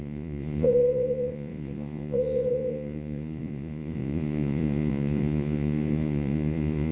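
Airliner cabin chime sounding twice, single ringing tones about a second and a half apart, over the steady hum of the taxiing jet's cabin. The engine noise swells a little about four seconds in.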